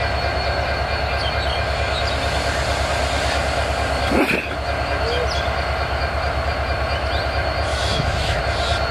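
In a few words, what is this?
diesel locomotive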